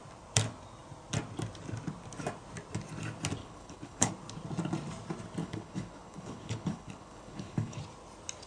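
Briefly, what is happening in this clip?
Plastic K'nex pieces being handled and snapped together: irregular sharp clicks and brief rustles of parts, faint overall with a few louder snaps.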